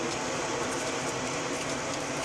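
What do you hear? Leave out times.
Steady hum and noise of a car running.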